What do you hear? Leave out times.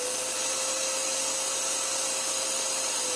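Festool CT 26 dust extractor switching on.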